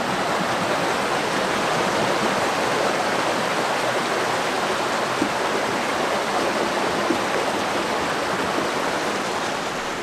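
Steady rushing of running water from a stream or small fall, getting quieter near the end.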